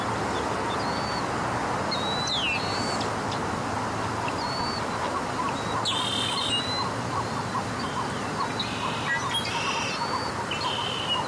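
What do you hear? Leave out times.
Several small birds chirping and whistling in short bursts over a steady hiss.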